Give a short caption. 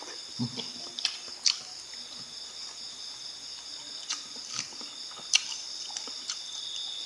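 Close-up chewing and scattered wet mouth clicks and smacks of someone eating fish, rice and raw vegetables by hand. A steady high chirring of insects runs behind it.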